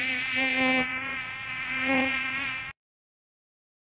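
Mosquito whine: a thin, high buzzing drone with many overtones, wavering slightly in pitch, that cuts off suddenly about three seconds in.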